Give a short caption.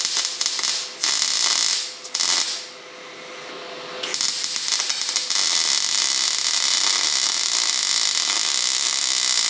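MIG welder arc crackling and hissing as a broken weld under a steel tractor step is re-welded. First a brief burst.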